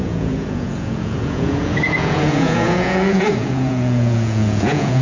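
Sport motorcycle engine revving as it rides away. The engine note climbs about halfway through, then falls slowly near the end.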